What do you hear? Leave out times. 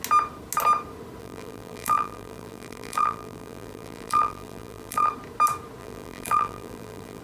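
AnyTone 5888UV III mobile transceiver's key-press beep: a short beep of about 1.2 kHz with each press as the menu is stepped through. There are dozens of beeps at uneven intervals, some in quick pairs.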